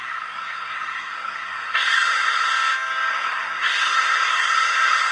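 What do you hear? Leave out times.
DCC sound decoder in an HO-scale SD45T-2 model locomotive, heard through its small onboard speaker: the diesel engine sound idles steadily.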